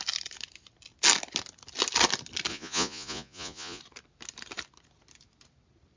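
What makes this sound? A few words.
card pack wrapper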